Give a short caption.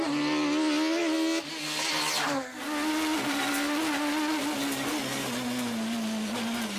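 Peugeot 306 Maxi rally car's naturally aspirated two-litre four-cylinder engine revving hard, its pitch climbing and dropping again and again through gear changes and lifts.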